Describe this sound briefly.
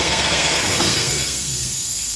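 Automatic wood-door spray-painting machine running: a steady mechanical hum with a hiss of air.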